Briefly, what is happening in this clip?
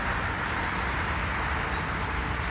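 Steady outdoor background noise: a low, uneven rumble with the hum of distant road traffic, and no distinct events.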